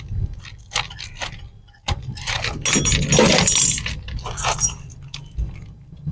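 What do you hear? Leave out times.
Hands handling electrical wires and a tape-wrapped copper pipe bundle at the side of an air conditioner outdoor unit: irregular clicks, crackles and rustles.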